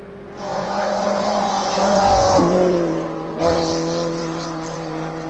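A small rear-engined race car's engine revving hard as it climbs through a bend, its note rising in pitch, then dropping sharply about two and a half seconds in. It picks up loudly again a second later and then slowly fades as the car drives past.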